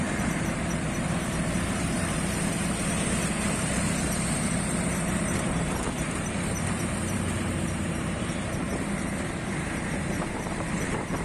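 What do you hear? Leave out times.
Steady engine hum and road noise of a moving vehicle in city traffic, heard from on board.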